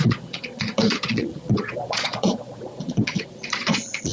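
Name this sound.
clicking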